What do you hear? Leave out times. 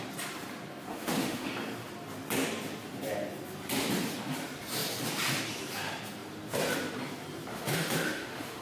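Boxing gloves landing punches and blocks in sparring.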